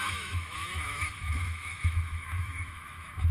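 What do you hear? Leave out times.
Muffled low rumbling and knocking picked up through a helmet camera's case, with indistinct voices.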